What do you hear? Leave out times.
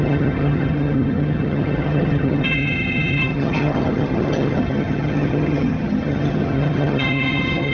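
City bus heard from inside the cabin while driving: steady engine and road rumble.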